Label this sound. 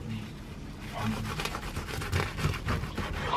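cling film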